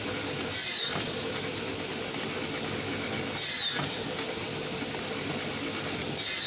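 Sawdust block cutting machine running with a steady hum, its saw cutting through the compressed sawdust board three times, about every three seconds; each cut is a brief louder burst with a high whine that falls in pitch.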